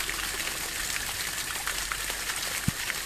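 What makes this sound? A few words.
water spray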